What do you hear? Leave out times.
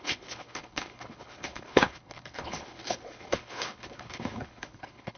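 Irregular clicks and scraping as a rubber foot pocket is worked off the blade of a long freediving fin.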